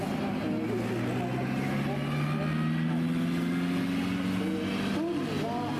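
Formula Regional single-seater race cars' engines running at low revs as they pull away down the pit lane, a steady drone that slowly rises in pitch. A voice talks over it, faint, around the start and again near the end.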